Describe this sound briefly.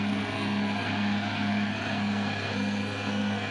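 Caterpillar D6R XL crawler bulldozer's diesel engine running steadily under load as the machine works and tracks along a dirt road.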